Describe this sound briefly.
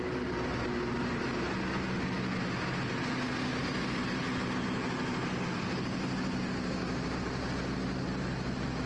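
Diesel-electric locomotive engine running steadily while its passenger train stands.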